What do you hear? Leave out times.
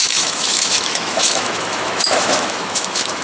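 Kittens scampering and pouncing over dry leaves and grass on concrete.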